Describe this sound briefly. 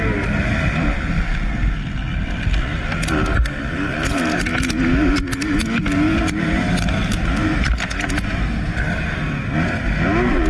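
Motocross bike engine heard from on board under hard riding, revving up and falling back again and again through corners and jumps.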